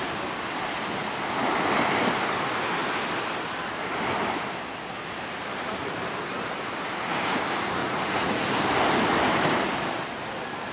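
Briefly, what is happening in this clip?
Small ocean waves breaking and washing in shallow surf.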